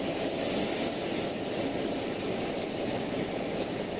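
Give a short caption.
Electric commuter train moving along an underground station platform: a steady, loud rumble of running and wheel noise.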